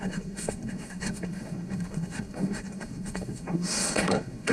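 Pen writing on paper: soft, scratchy strokes, followed about four seconds in by a brief rustle and, just before the end, a sharp knock.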